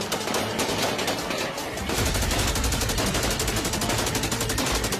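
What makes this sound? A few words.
gunfire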